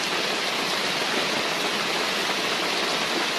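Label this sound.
rain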